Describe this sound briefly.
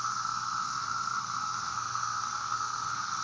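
Chorus of 17-year periodical cicadas: a steady, unbroken drone of many insects calling together.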